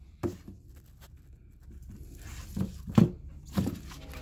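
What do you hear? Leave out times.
Packs of fireworks being handled and set down.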